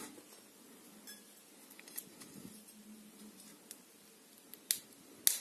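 A few small sharp clicks and taps from handling a cracked walnut shell and a table knife, the loudest two close together about five seconds in, over quiet room tone.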